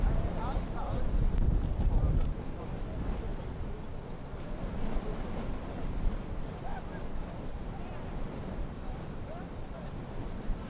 Top of Sniezka mountain - top
recorded on the top of Sniezka mountain. Hiding behind a small building in order to avoid heavy wind (wasn't able to avoid some clipping and distortion). Tourists walking around, man pulling an upset dog, tiny shards of snow hitting the recorder. (sony d-50)
22 January 2017